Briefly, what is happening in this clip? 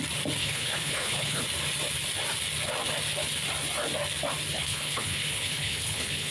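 Blended spice paste sizzling in hot oil in a nonstick wok.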